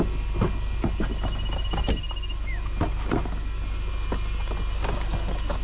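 A steady low rumble, with scattered light clicks and knocks from gear being handled in a car's packed cargo area.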